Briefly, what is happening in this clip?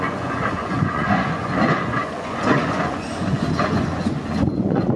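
Brisbane electric tram No. 554 rolling slowly over curved track and points.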